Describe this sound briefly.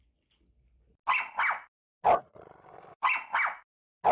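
A Welsh Corgi puppy crunching apple slices, faint ticks.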